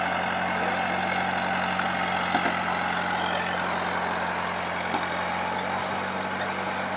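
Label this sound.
loader engine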